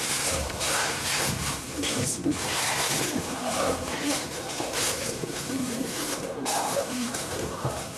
Couloir de la SEGPA, collège de Saint-Estève, Pyrénées-Orientales, France - Ménage
Preneur de son : Nabil